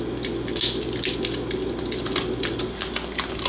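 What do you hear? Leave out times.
Pembroke Welsh Corgi gnawing a buffalo rib.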